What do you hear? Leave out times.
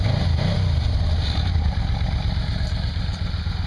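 1989 Yamaha Venture Royale 1300's V4 engine running through its stock exhaust: idling.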